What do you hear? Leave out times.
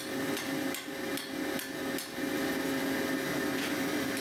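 Hand hammer striking a red-hot iron bar on a steel anvil: a long run of regular ringing blows with a few short pauses while the bar is forged into a scroll. A steady hum from the forge's air blower runs underneath.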